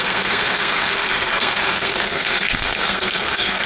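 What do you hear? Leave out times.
Steamed wheat-dough batti pieces deep-frying in hot oil in a steel kadhai: a steady, hissing sizzle with fine crackling that slowly dies down as the moisture cooks out.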